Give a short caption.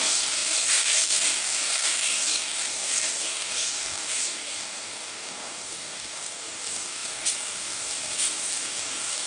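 Minced herbs and chili sizzling in hot coconut oil in a small stainless steel pot.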